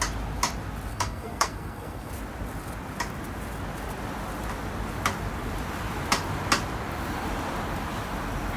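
A metal spatula or scraper clacking against a steel flat-top griddle while chicken is chopped and turned: eight sharp, irregular metallic clacks over a steady background hiss.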